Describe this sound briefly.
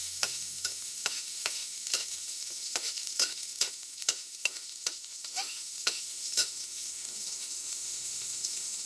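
Chopped ginger, garlic and red onion sizzling in hot oil in a wok, a steady hiss.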